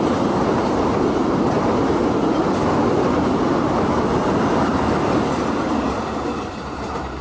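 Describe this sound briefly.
Passenger train led by a diesel locomotive approaching, its engine growing louder.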